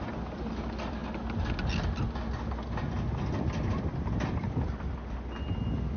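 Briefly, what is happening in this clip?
Diesel engines of a bulldozer and dump trucks running under load, with scattered clanks.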